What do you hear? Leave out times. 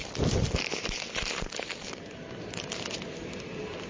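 Rustling and crinkling close to the microphone.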